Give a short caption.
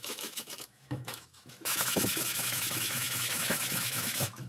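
Hand sanding a rusty steel machete blade with sandpaper on a block, a steady scratchy scraping that cleans off the rust. It cuts out abruptly several times, with a few sharp knocks in between.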